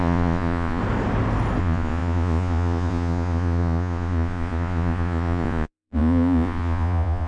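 Street traffic: a motor vehicle's engine running close by, a low steady hum over road noise, broken by a brief dropout about six seconds in.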